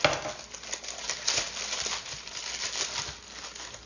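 Plastic wrapper of a sleeve of graham crackers crinkling as it is handled and opened, with a sharper burst of crackle just after the start.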